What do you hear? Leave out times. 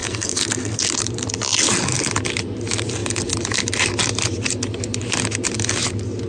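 Foil wrapper of a Pokémon trading card booster pack being torn open and crinkled by hand, a dense crackling rustle.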